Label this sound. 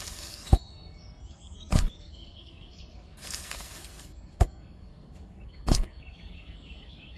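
toy wagon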